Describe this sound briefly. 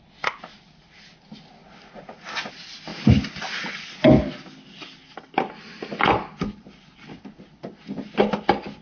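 Irregular clinks and knocks of metal engine parts being handled at the crankshaft nose as the crank pulley is worked.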